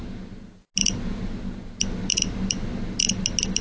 Geiger Tick Erratic
A Geiger counter ticks erratically.
Radiation Detector: Mazur Instruments PRM-9000 (analogue ticking)